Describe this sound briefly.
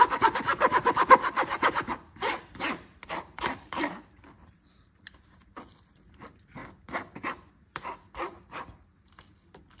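Metal spoon scraping and pressing juice pulp against a fine-mesh sieve to strain it.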